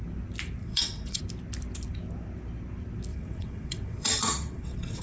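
Stainless steel serving tongs clinking against a glass baking dish and a ceramic plate while baked onions are dished out: a sharp clink about a second in and two quick ones just past four seconds, with light ticks and scrapes between.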